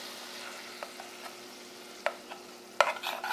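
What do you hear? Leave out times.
A fork stirring and scraping chunks of butter melting in a saucepan, with a light sizzle, in scattered bursts.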